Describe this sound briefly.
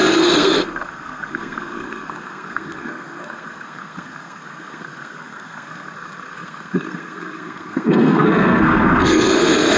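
Open-circuit scuba regulator exhaust.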